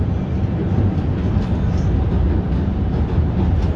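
A 1965 ASEA M28 tram running along the track, heard from inside the car: a steady low rumble with a few faint clicks.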